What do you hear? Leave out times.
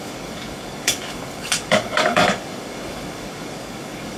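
Scissors snipping the tip off a folded satin petal held in tweezers.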